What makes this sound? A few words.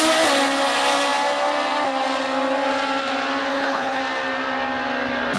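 motorcycle engine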